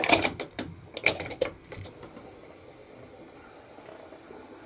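Metal portafilter of a Schaerer Barista espresso machine clicking and clanking in the group head as it is worked loose, a quick series of sharp metallic knocks over the first two seconds, followed by a faint steady high-pitched whine.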